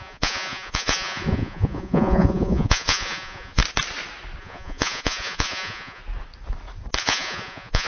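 Gunshots fired mostly in quick pairs a fraction of a second apart, each crack followed by a short ringing echo: double taps on each target. A louder rumbling noise fills a pause in the firing between about one and a half and three seconds in.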